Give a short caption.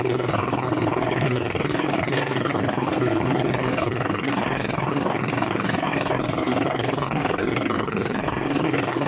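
Small boat engine running steadily at a constant speed while under way.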